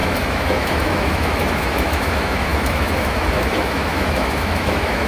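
Heavy rain and floodwater rushing along a flooded avenue: a steady, even noise with a low rumble underneath.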